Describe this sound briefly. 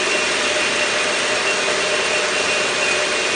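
A steady mechanical drone that holds a few constant tones, without change.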